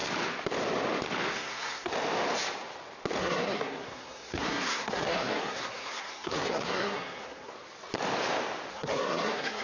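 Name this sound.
firework cake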